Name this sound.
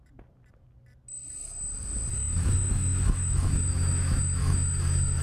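quadcopter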